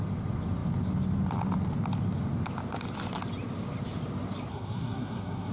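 Outdoor garden ambience: a low rumble of wind on the microphone with faint, distant bird chirps. Several sharp clicks, about two a second between roughly one and a half and three and a half seconds in, and a quick cluster of clicks near the end.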